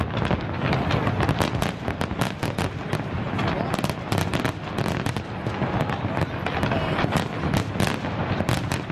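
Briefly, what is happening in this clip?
Fireworks display at full barrage: many shells bursting at once, a dense, unbroken run of bangs and crackles.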